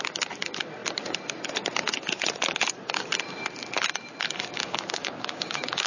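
Foil blind-box pouch crinkling and crackling as hands tear it open and pull the vinyl figure out, in quick irregular crackles with a louder burst near the end.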